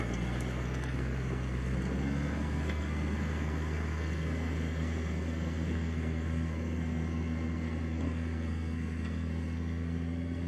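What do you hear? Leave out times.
Large farm tractor's diesel engine running.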